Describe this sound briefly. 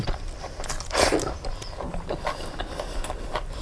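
Close-miked eating by hand: a person biting into a curried chicken leg and chewing mouthfuls of curry and rice. It is a continuous run of wet chewing and smacking with irregular sharp clicks.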